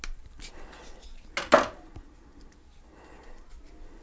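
Hard-plastic handle pieces and the steel tang of a Mora knife clicking and knocking as they are handled and pried apart by hand, with one louder clack a little under two seconds in.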